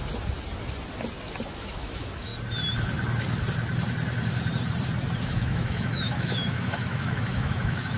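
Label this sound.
insects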